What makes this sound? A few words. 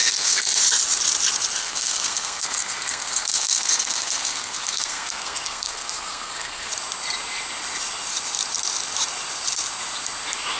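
grass rustling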